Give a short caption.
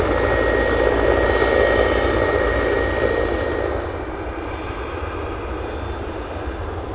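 Aircraft engines running at an airfield: a steady rushing noise with a held whine.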